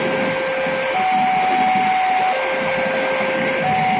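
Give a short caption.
Level crossing warning alarm sounding an alternating two-tone chime.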